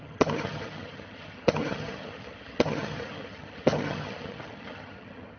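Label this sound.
gunshot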